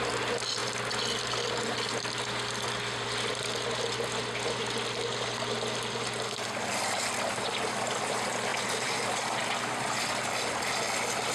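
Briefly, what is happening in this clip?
Water trickling and splashing steadily off the wheels of a copper-pipe water-wheel fountain sculpture, with a few light clicks.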